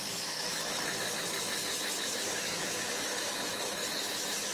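Small electric wood lathe running at steady speed with a motor whine, while coarse sandpaper is held against the spinning wooden stem of a float, adding a steady sanding hiss.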